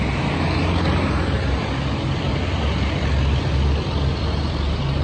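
Road traffic heard from above: a steady wash of engine and tyre noise with a low rumble that swells slightly now and then.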